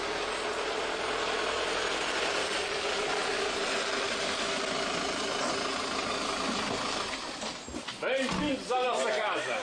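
A car's engine and tyres on a gravel drive, a steady sound for about eight seconds with one sharp click near five and a half seconds in. Several people's voices break out loudly near the end.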